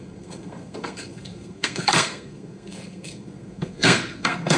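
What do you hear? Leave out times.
Plastic kitchen utensils (spatulas and ladles) clattering and knocking as they are handled and set down into a wooden drawer. The clacks are irregular and scattered.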